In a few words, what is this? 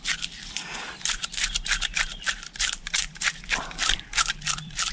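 fish scaling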